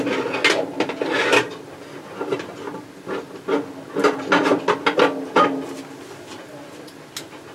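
Rummaging for a small screwdriver: irregular knocks, clicks and rattles of tools being moved about and a drawer handled, busiest around the middle and thinning out near the end.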